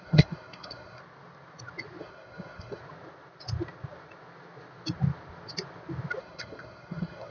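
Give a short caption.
Handling of a small cellophane-wrapped cardboard box: scattered light taps and clicks.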